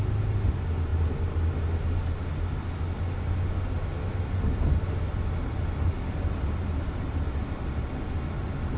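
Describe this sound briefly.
Cabin noise inside a Waymo Jaguar I-PACE electric robotaxi. A low hum while the car waits in traffic.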